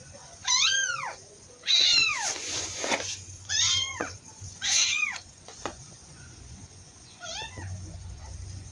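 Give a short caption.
Kitten mewing repeatedly.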